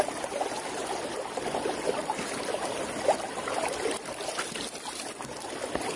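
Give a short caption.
Shallow creek water flowing and splashing over rocks, a steady hiss with fine crackling.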